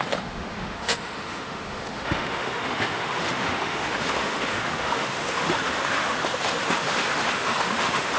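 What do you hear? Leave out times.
A small shovel scraping into stony gravel, with a few sharp clicks of metal on rock.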